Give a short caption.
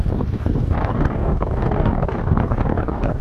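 Wind buffeting the microphone of a camera mounted on a moving motorcycle, with the bike's running and road noise underneath.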